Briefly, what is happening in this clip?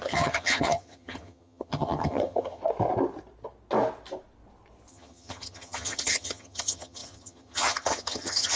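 Cardboard box of trading card packs being opened and the packs handled, in irregular crunching rustles and clicks.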